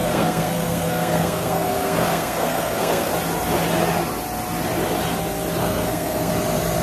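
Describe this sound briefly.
VAP electric pressure washer running steadily: a motor hum under the hiss of the high-pressure water jet rinsing a motorcycle's engine and underside.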